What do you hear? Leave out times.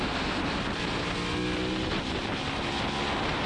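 Heavy wind rushing over the microphone at track speed, over the Aprilia RS660's parallel-twin engine.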